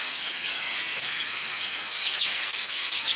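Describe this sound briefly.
A flock of many small birds chirping and chattering all at once in a dense hedge, a continuous mass of overlapping high chirps without a pause.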